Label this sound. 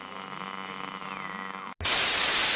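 sound effects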